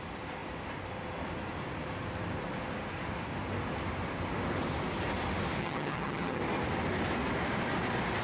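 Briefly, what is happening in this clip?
Freight train of tank-container wagons rolling past on the rails, with its BLS Re 425 electric locomotive pushing at the rear.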